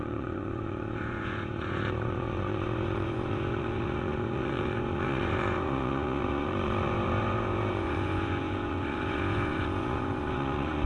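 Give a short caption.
Dirt bike engine heard from the rider's seat, running under varying throttle with its pitch rising and falling.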